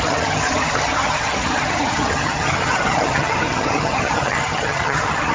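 Footsteps climbing concrete stairs: three sharp steps about half a second apart near the end, over a steady rushing background hiss.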